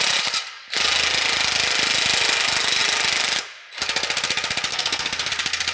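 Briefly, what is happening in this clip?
Cordless impact driver with a socket hammering on a rusted square-head nut of a carriage bolt, in three long bursts; the last is a fast, even rattle of impacts as the stubborn nut resists coming loose.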